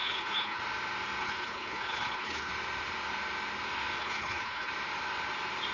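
Steady background hiss with a low hum, unchanging throughout: the noise floor of the room where the narration is recorded, with no speech.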